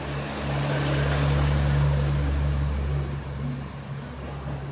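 JR HC85 series hybrid diesel multiple unit pulling out of a station, with a steady low drone as its cars pass close by. The sound peaks in the first half, then fades near the end as the train moves away.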